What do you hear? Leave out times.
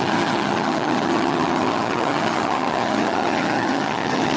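Several BriSCA F1 stock cars' V8 engines running hard around the oval, giving an unbroken, steady drone of a racing pack.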